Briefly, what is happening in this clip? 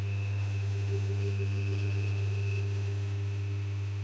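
Electric meat slicer running: a steady, deep motor hum with a faint high whine above it.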